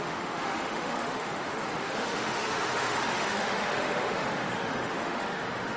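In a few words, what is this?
traffic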